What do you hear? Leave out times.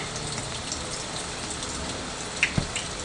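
Water running and dripping in the background, a steady faint wash, with a few sharp light clicks.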